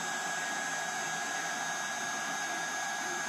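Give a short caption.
CNC router spindle running with a steady high whine while its bit cuts into a wooden workpiece.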